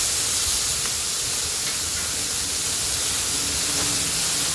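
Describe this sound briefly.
Thin marinated pork chops sizzling steadily on a hot grill grate as they sear.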